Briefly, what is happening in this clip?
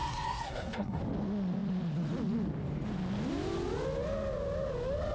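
FPV drone's brushless motors whining.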